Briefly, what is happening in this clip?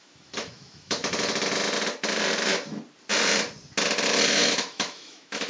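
Floorboards creaking and squeaking under footsteps, a run of about eight sudden creaks.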